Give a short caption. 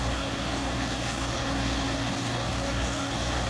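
Heavy diesel engines running steadily: the pump engine of a floating sand-dredging barge and a tracked excavator digging beside it, a continuous low hum with a few short knocks.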